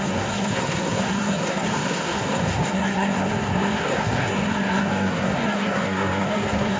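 Kubota combine harvester running as it cuts rice: a steady low engine hum under a constant wash of machine noise, with no change in level.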